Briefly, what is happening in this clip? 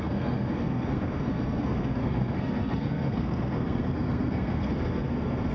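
Steady, loud cabin drone of an Embraer ERJ-145 regional jet in flight: the whoosh of airflow over the fuselage mixed with the hum of its twin rear-mounted turbofan engines, holding level throughout.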